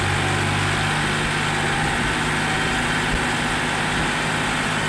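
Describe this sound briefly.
Farmtrac 60 tractor's diesel engine heard from the driver's seat as the tractor drives along the road.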